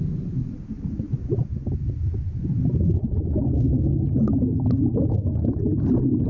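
Air bubbles gurgling and crackling past a camera recording underwater, over a steady low water rumble.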